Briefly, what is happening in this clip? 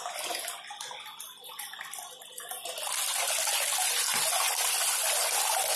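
Water forced through a homemade PVC fountain nozzle by a 775-motor pump, spraying and splashing onto the pond surface.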